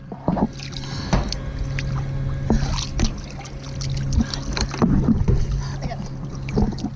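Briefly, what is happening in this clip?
Lake water sloshing and splashing around a hand-held camera at the surface as a woman swims, with frequent short knocks of water against the camera, over a steady low hum.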